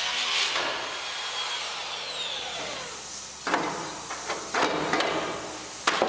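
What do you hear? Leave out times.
Electric power tool working on the sheet steel of a truck cab.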